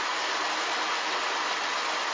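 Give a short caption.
Milling machine face cutter skimming the gasket face of a Peugeot-Citroën 2.0 HDi aluminium cylinder head: a loud, steady machining noise with several held tones.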